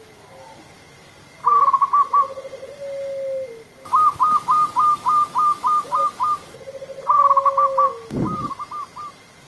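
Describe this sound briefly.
Zebra doves (perkutut) cooing over and over: bursts of quick, rattling staccato notes alternating with lower, drawn-out rolling coos.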